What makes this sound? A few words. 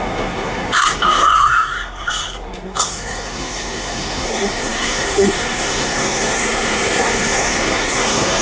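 dental suction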